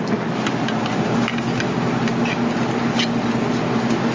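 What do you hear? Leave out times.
Indistinct background chatter over a steady low hum, with scattered light clicks and taps from fluted metal cake tins being greased with a pastry brush.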